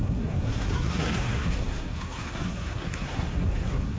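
Strong wind buffeting the microphone in an uneven low rumble, over the wash of small waves.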